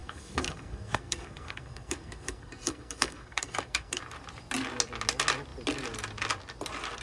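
Plastic spatula clacking and scraping against a nonstick wok while stir-frying seafood, an irregular run of quick clicks and scrapes that comes thickest about four and a half seconds in.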